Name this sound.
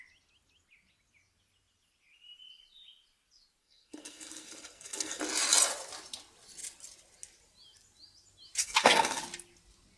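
metal scoop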